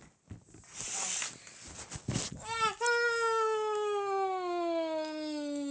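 Clicks and rustling from the microphone being handled. About halfway through, a child's voice holds one long note for about three seconds, slowly falling in pitch.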